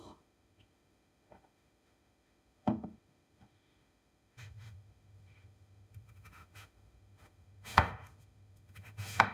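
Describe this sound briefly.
Large kitchen knife slicing through raw pumpkin onto a wooden cutting board.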